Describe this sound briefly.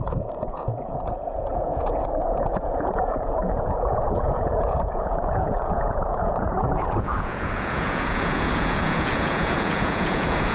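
Waterfall rushing into its plunge pool, heard by a camera that dips underwater.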